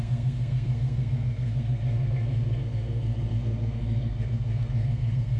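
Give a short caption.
Chevrolet 350 V8 with headers and a dual exhaust with Flowmaster-style mufflers, idling steadily with an evenly pulsing, deep exhaust note.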